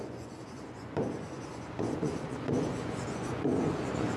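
A pen writing on an interactive smart-board screen: a light scraping as it moves, with about six irregular taps as it lands on the surface for each stroke.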